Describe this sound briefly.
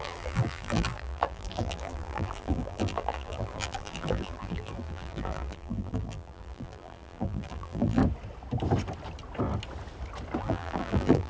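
Water lapping and slapping irregularly against the hull of a small sailing boat, with scattered knocks, over a steady low wind rumble.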